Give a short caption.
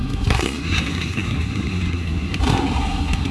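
Motor vehicle engine running steadily.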